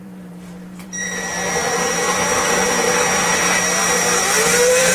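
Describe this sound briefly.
Handheld electric drill with an 11/32-inch bit boring through the cajon's top panel, widening the hole for the pickup.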